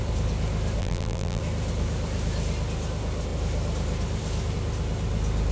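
Boat engine running steadily under way, a low hum of several steady pitches, with water rushing and splashing along the hull.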